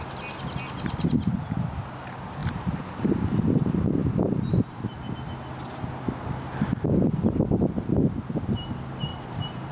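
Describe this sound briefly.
Outdoor ambience of steady distant road traffic, with irregular rustling steps through grass in several spells and short high bird chirps now and then.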